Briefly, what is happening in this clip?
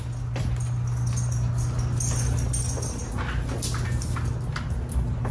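A small dog whimpering, over a steady low hum, with light clicks of steps on a hardwood floor.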